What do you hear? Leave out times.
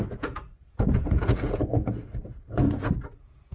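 Handling noise from taking the plastic body shell off a Traxxas Raptor R RC truck: irregular rubbing, rattling and knocks of the shell against the chassis, with sharp clicks.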